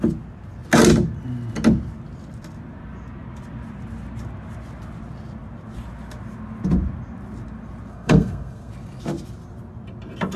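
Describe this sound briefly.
Scattered knocks, taps and clicks of a chrome steering column being handled and fitted in its mounting bracket.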